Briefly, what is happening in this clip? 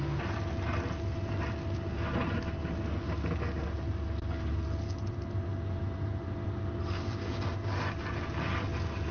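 Cat 304E2 mini excavator's diesel engine running under hydraulic load while it digs, its note shifting a few times as the load changes. Over it come repeated scraping and crunching as the steel bucket bites into gravel and soil.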